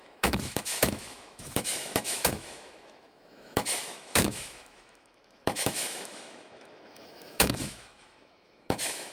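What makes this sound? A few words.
fireworks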